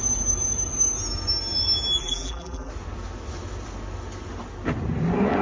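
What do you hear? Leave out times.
A Jubilee line 1996-stock Underground train braking to a stop: its traction motors whine in several tones falling steadily in pitch.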